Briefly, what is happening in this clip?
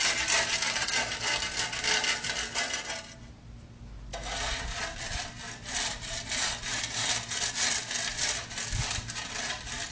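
Steel flat shovel scraping and chopping along the edge of a concrete driveway to cut back the grass edge: a continuous run of rasping scrapes, stroke after stroke.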